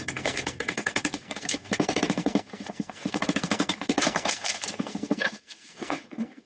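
Stiff brush scrubbing wood stain onto small wooden lattice bars in quick back-and-forth strokes, the bristles scraping against the wood. The strokes stop about five seconds in, leaving a few faint ticks.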